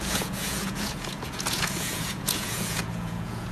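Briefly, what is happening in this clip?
A cloth wiping and rubbing over the leather of a briefcase, soft scuffing strokes with a few sharper clicks, as soapy foam and dirt are wiped off the cleaned leather.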